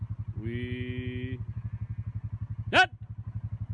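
Small engine idling with a fast, even beat. A held, flat-pitched call sounds for about a second, starting about half a second in, and a short, loud cry sweeping sharply upward comes about three seconds in.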